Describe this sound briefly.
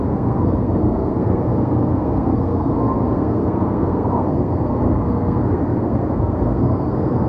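Steady city ambience: an even, low rumble of distant traffic and urban machinery with a constant hum underneath and no distinct events standing out.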